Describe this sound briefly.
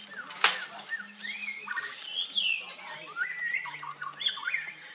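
Small birds chirping in many short, rising and falling calls, over the rustle of leafy branches being pushed through brush. A few sharp cracks stand out.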